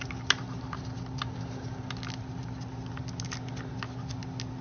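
Light clicks and rustles of hands handling a plastic fashion doll and its fabric top, scattered and irregular, with one sharper click about half a second in, over a steady low hum.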